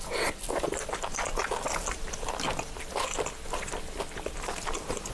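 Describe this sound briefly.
Close-miked chewing and biting of cheese-baked pen shell clam meat: wet mouth sounds and many small clicks.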